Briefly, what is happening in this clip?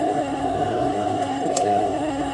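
A steady, even hum made of several tones at once.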